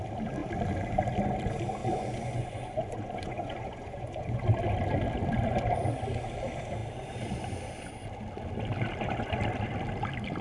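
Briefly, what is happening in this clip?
Scuba diver breathing through a regulator underwater, heard through a GoPro's waterproof housing.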